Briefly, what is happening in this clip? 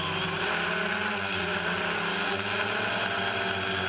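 Multirotor drone's electric motors and propellers whining steadily, heard close up from the camera on board.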